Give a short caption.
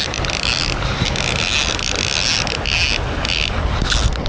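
Baitcasting fishing reel working under load while fighting a Chao Phraya catfish: a mechanical ratcheting whir from the reel's gears and drag.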